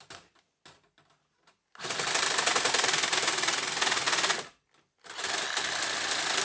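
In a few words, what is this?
reciprocating saw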